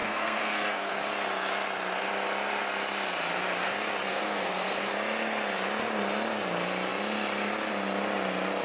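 Light super stock pulling tractor's engine running flat out under heavy load while dragging the weight-transfer sled, a steady loud note that wavers briefly midway through the pull.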